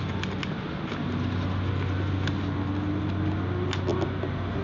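Steady low mechanical hum in the background, with a few light clicks and taps from a motorcycle helmet's plastic visor mechanism being wiped with a microfibre cloth.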